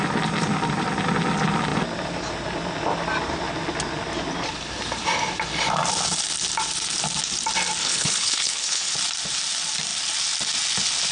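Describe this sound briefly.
Garlic and sliced onion sizzling in oil in a nonstick frying pan.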